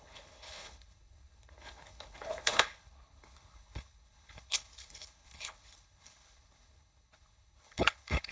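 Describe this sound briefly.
Hard plastic parts of a small RC helicopter and its transmitter being handled, giving scattered sharp clicks and knocks.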